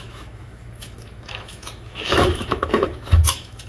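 Close-miked eating sounds of a person chewing and biting into seafood boil. The first half is quiet, then a cluster of sharp clicks and crackles comes a little over two seconds in, with a low thump just after.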